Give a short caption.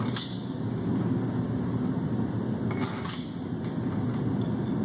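Steady mechanical hum of shop machinery, with four short metallic clinks of hand tools and bolts on a 7.3 Power Stroke engine block as the main bearing caps go on.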